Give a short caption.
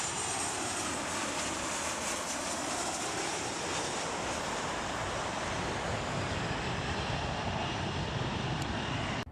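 Southwest Airlines Boeing 737's jet engines on landing approach, passing low overhead.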